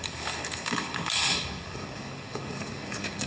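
Small handling sounds: faint rustles and light clicks as a wire and a circuit board are handled and positioned for soldering, with one sharper click about one and a half seconds in.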